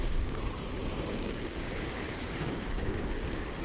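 Surf washing and splashing against the granite jetty rocks, a steady rushing noise with wind buffeting the microphone.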